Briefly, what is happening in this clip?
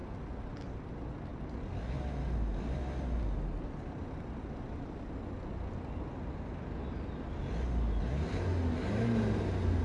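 Peugeot 308 1.6 BlueHDi 100's four-cylinder turbodiesel, heard from behind at the exhaust, running with several revs.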